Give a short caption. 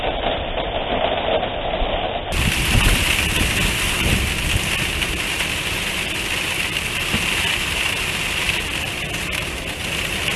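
Typhoon wind buffeting the microphone over falling rain: a steady rumbling, hissing noise.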